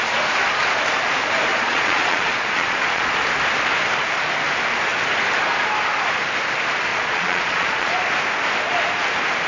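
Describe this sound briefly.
Theatre audience applauding after an opera number, breaking out just as the singing stops and quickly swelling to steady, dense applause.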